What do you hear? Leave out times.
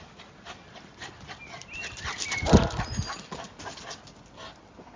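Bichon Frise puppy barking in short bursts, several times over, with knocks and rustling around it.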